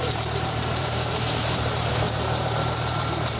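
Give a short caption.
Turbofan engines of an Embraer E-Jet airliner taxiing at idle power: a steady whine with a few held tones over a constant low rumble.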